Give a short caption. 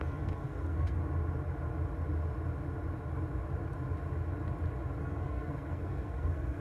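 A coal boiler's retort burner running under forced draught: the WPA 07 blower fan hums steadily and the fire gives a low, even rumble.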